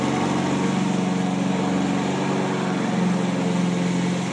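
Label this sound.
lawn mower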